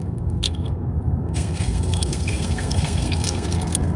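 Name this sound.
water pouring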